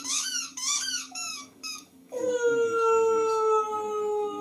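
Pet dog howling: a few short, high, rising-and-falling squeaks, about three a second, die away, then about two seconds in one long, steady howl starts and holds, sinking slightly in pitch.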